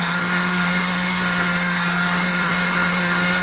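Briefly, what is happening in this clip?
Baby Brezza formula-making machine running as it fills a baby bottle.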